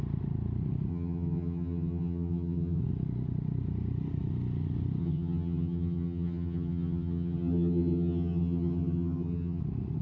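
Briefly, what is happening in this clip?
Yamaha MT-09 SP's inline-three engine running through an Akrapovic racing exhaust with the dB killer removed, under way.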